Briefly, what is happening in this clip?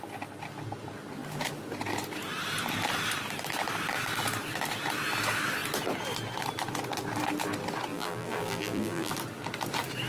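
Vinyl sticker film crinkling and rustling as it is handled and pressed onto a scooter body panel with a plastic squeegee, with scattered small clicks and taps.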